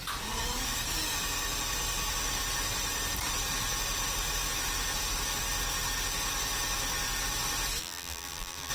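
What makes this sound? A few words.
car engine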